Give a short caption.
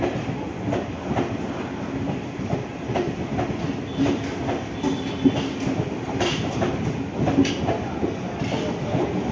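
Indian Railways express passenger coaches rolling past, their wheels clattering steadily over the rail joints.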